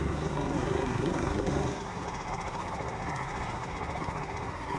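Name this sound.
go-kart engine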